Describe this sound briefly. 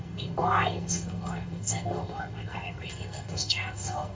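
Whispered speech, with crisp hissing s-sounds: a person reading aloud in a whisper.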